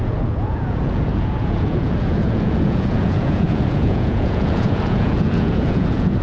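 Wind rushing over the microphone at speed, with the Morgan steel roller coaster train rumbling along its track as it dives down a drop and into the next climb. The noise is loud and steady, a little louder in the second half.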